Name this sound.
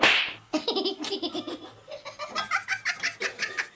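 laughter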